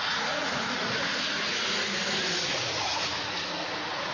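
Drift cars revving hard, the engine note rising and falling as the throttle is worked, over a steady screech of tyres sliding sideways.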